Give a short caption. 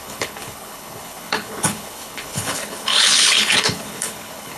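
Small plastic Lego bricks clicking and tapping as they are handled, snapped together and set down on a wooden table.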